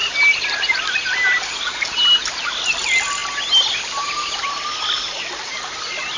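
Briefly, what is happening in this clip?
Rainforest ambience: many birds calling in short whistles and chirps over a steady background hiss.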